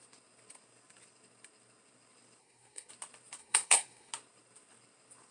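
Plastic Blu-ray case being handled and closed: a few light clicks about two and a half seconds in, then a sharp snap as it clicks shut, with another small click just after.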